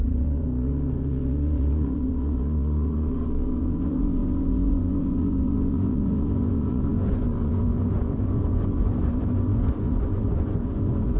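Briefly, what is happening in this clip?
Mercury 6 hp short-shaft outboard motor on a small skiff, speeding up.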